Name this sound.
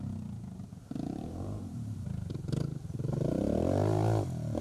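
motorcycle engine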